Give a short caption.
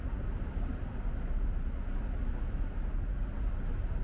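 Steady low rumble of a car driving at highway speed on rain-wet pavement, heard from inside the cabin: tyre and road noise with engine underneath.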